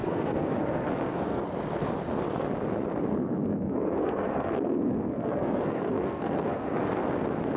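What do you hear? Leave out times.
Airflow rushing over the onboard camera's microphone on a 3-metre Ka8b model glider in flight, a steady windy noise with no engine.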